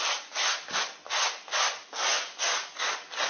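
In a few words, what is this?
brush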